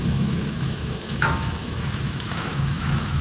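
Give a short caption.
Tofu slabs sizzling as they shallow-fry in oil in a nonstick pan, a steady frying hiss. A few sharp clicks of wooden chopsticks against the pan come through as the golden-browned pieces are turned over.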